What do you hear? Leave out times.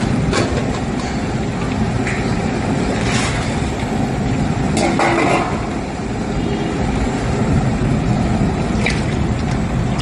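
A large pot of garlic-ginger paste and green chillies frying in oil: a steady sizzling rush, with occasional sharp clinks of the metal ladle against the pot.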